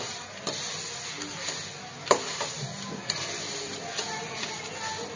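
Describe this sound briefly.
A wooden spatula stirring and scraping semolina as it roasts in ghee in a non-stick kadai, over a faint sizzle, with a few sharp clicks of the spatula against the pan. The semolina is at the browning stage of making suji halwa (kada prasad).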